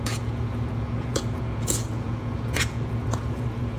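A bare hand mixing and crumbling cornbread with sautéed vegetables in a pot: soft squishing with about five short clicks spread through it.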